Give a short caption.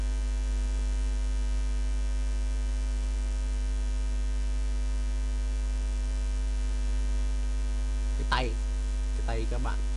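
Steady electrical mains hum, a low drone with a thin, even buzz of overtones above it, unchanged throughout.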